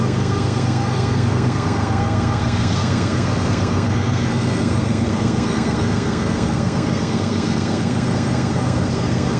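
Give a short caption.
Diesel locomotives at the head of a freight train approach and pass close below, their engines running with a steady low drone.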